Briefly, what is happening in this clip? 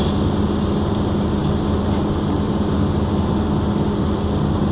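Steady low hum of welding-shop machinery.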